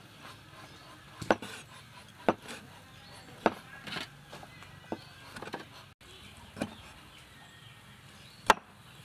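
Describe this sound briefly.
Cleaver chopping shellfish on a wooden cutting board.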